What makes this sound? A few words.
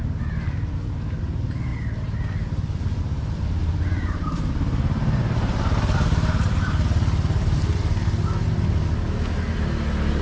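motor scooter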